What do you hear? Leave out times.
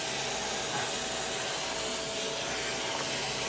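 Shark vacuum running through its crevice tool: a steady rushing hiss with a constant thin whine, broken by small scattered crackles as sequins and glitter pieces are sucked up the nozzle.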